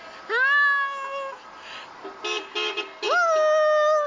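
Two long, high-pitched cheering calls, each rising at the start and then held, from people greeting a passing car parade. Between them comes a quick run of three or four short car-horn toots.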